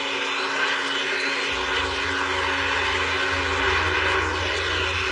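Steady arena crowd noise from a boxing audience, an even wash of many voices with no single voice standing out. A low rumble joins it about two seconds in.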